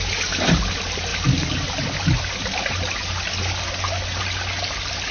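Spring water trickling and splashing down a rock face in a thin steady stream, with a few brief low thumps in the first two and a half seconds.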